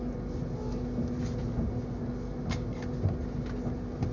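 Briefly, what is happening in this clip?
Inside a Class 390 Pendolino electric train pulling away: a steady low hum over the rumble of wheels on track.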